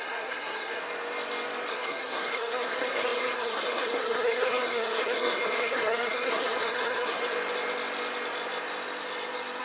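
Federal Signal Model 173 Beacon Ray rotating beacon from about 1951, its electric motor turning the reflectors with a steady hum and whir.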